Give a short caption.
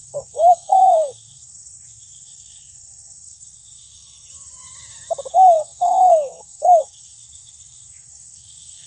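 Spotted dove cooing.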